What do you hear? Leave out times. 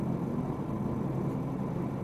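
Vehicle engine idling with a steady low rumble, heard from inside the stationary vehicle.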